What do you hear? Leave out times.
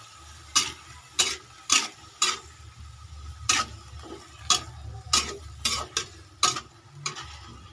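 Chopped pechay (bok choy) stir-frying in a wok.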